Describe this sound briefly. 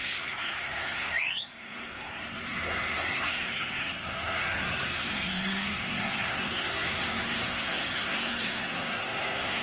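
Nissan Skyline R31 doing a burnout: the engine is held high, its note rising and dipping repeatedly, over the continuous screech of spinning rear tyres.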